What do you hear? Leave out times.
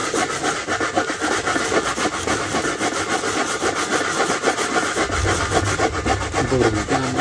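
Coconut being grated by hand on a wooden grater board.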